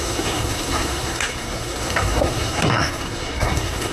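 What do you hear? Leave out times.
Raw goat meat chunks going into a hot pan of fried onion and masala, sizzling steadily, with a metal spoon knocking and scraping against the pan as the meat is stirred to coat in the curry base.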